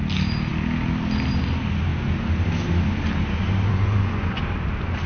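Isuzu N-Series truck's diesel engine idling with a steady low rumble. Two brief high chirps come in the first two seconds, and a few light clicks come later.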